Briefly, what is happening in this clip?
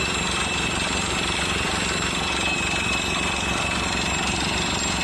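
MW200 crawler water well drilling rig drilling with its down-the-hole air hammer: a fast, steady, rattling hammering over the running engine.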